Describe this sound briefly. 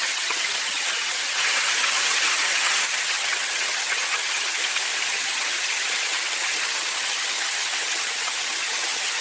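Hot oil sizzling steadily in a cast-iron pan as chunks of beef deep-fry.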